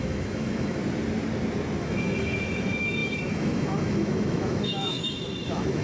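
Indistinct voices over a steady outdoor background hum, with two brief high, steady tones, one about one and a half seconds in and another about four and a half seconds in.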